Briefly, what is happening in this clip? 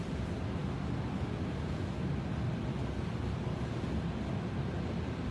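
Steady, even rushing noise with no distinct events: the running background of a commercial kitchen.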